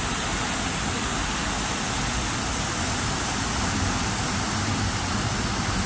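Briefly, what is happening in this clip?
The Walker Fountain's tall central jet and ring of smaller jets splashing steadily into the basin, a constant rush of falling water. A low hum of road traffic runs beneath it.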